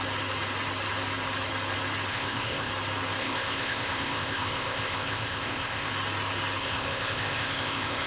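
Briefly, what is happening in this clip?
Kenwood Blend-Xtract jug blender running steadily as it purées strawberries, watermelon and milk into a smoothie.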